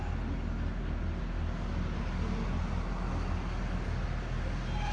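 A steady low mechanical hum, like distant engines running, over even outdoor background noise, with faint brief higher sounds near the start and about four and a half seconds in.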